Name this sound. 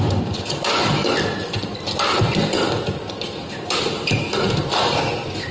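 badminton racket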